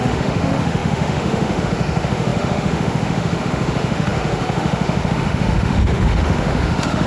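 Longboat outboard engine running steadily with a fast, even pulse, holding the boat against a strong flood current.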